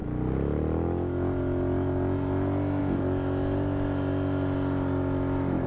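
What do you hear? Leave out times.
Harley-Davidson V-twin motorcycle engine being ridden.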